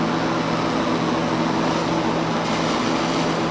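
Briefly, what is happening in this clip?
TIG welding cast iron with a nickel filler rod on DC.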